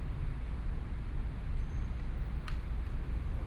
榮星花園公園, Zhongshan District - Chess and Traffic Sound
Old man playing chess and Dialogue among the elderly, Traffic Sound, Binaural recordings, Zoom H4n+ Soundman OKM II